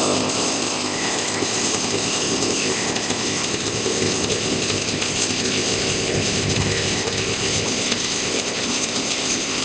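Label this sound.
welding robot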